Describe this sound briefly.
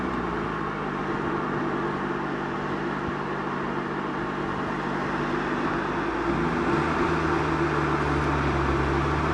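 Volkswagen Golf R's turbocharged 2.0-litre four-cylinder engine running as the car drives, its note dipping and rising in pitch several times.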